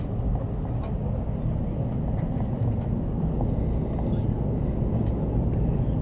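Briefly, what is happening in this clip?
Steady low rumble inside a Shinkansen carriage as the train moves slowly alongside a station platform.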